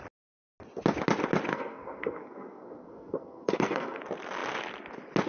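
New Year fireworks going off: a bang at the start, a quick run of bangs about a second in, a crackling burst near the middle and another bang near the end.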